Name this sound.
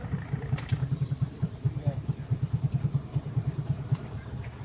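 engine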